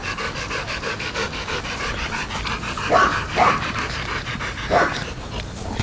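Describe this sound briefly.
Ten-week-old Rottweiler puppy panting.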